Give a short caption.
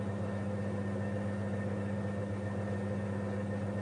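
Small horizontal metal-cutting bandsaw running steadily with a motor hum while cutting metal bar stock clamped in its vise.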